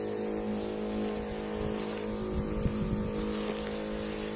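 Motorized weed sprayer running at a steady pitch, with a constant hiss, while spraying the grass from its lance.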